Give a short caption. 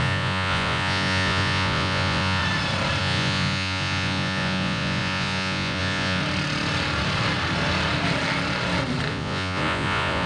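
A lifted pickup truck's engine runs hard and loud under load, steady with no big rises or drops, as its big mud tires churn through deep mud.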